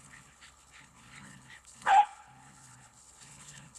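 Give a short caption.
A poodle barking during play.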